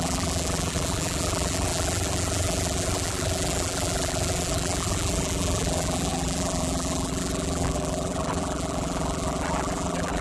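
Engine of a motorized outrigger fishing boat (bangka) running steadily as the boat travels along.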